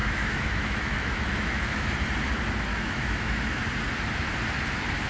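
Steady outdoor noise of wind rumbling on the microphone over a wash of city road traffic.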